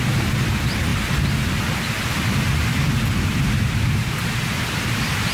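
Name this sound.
rain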